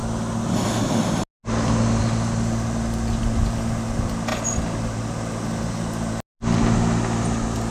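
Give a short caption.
Steady low hum and hiss.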